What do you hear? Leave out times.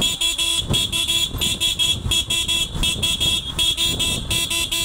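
Motorcycle riding along a road, its engine and wind rumbling on the microphone.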